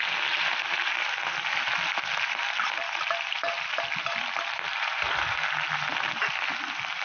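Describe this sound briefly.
Chopped green chillies tipped into hot oil and cumin seeds in a steel kadhai.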